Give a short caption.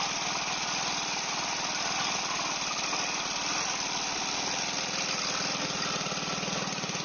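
57 cc single-cylinder four-stroke model aircraft gas engine turning a wooden propeller: it fires in several short bursts as it is started.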